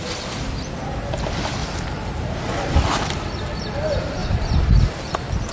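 Outdoor field ambience with a few soft low thumps of handling and footsteps on a grassy bund, one about three seconds in and a cluster around five seconds.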